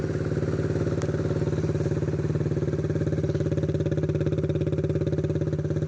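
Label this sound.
motorcycle engine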